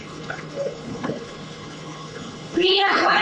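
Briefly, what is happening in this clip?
Stand mixer running steadily at high speed, whipping eggs and sugar, a low even hum. A few faint knocks come from a spoon working flour and cocoa through a mesh sieve.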